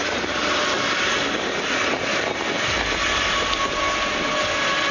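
Forestry harvester running, its engine and hydraulics giving a dense, steady mechanical noise, with a deeper low rumble coming in about three seconds in.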